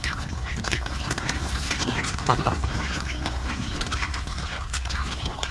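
Carp gulping and slurping at the water surface in a crowd: a dense run of quick wet smacks and splashes, over a steady low hum.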